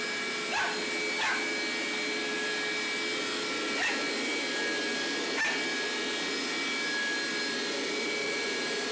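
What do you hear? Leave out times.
Carpet cleaner running with a steady whine throughout, while a corgi puppy barks and yips at it about a dozen times.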